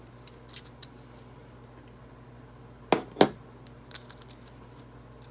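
A CB09 blade holder being handled against a plastic Cameo 4 blade adapter that it is too big to fit: a few faint ticks, then two sharp clicks about a third of a second apart a little past halfway, and a couple of small ticks after.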